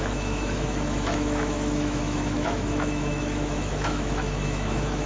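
Corrugated cardboard production line machinery running: a steady mechanical hum and drone, with irregular sharp clicks and knocks.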